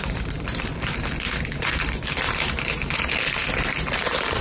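Thin plastic crinkling and rustling as hands handle small plastic bags of diamond painting drills, in irregular crackles that grow busier and louder in the last couple of seconds.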